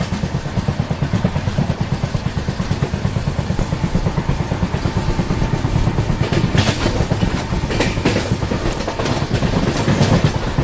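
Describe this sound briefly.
A moving passenger train heard from an open coach door: steady rumble of the wheels on the rails with a fast clatter, plus rushing noise.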